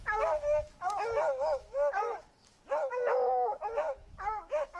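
Hog-hunting dogs barking and baying in quick repeated calls, about two a second, several voices overlapping around the middle: the bay of dogs that the hunters take to be holding a wild hog in thick brush.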